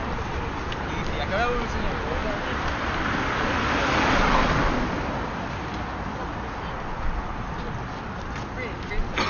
Calle Bertrand Russell, Madrid, España - North access
Voices and steps of people who come talking. There is heavy traffic on the road, as well as at the entry to university. Mainly are cars coming in, but on the road there are also trucks and vans; also intercity bus.one bus leaves the university and takes the road. Sound of steeps getting closer. Two girls are chatting. The cars continue coming in to the University regularly. There is fluid traffic on the road.
Recorded with a Zoom H4n